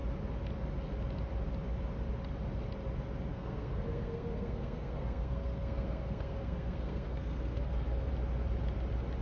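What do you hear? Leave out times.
Steady low background rumble with a thin constant hum, unchanging throughout, with a few faint ticks.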